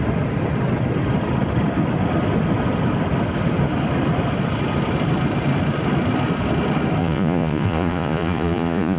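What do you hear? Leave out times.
Motorcycle riding along at speed, wind buffeting the bike-mounted microphone loudly.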